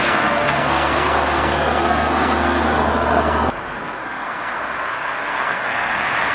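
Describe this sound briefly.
Diesel double-decker buses running and pulling away in city traffic, in several short takes.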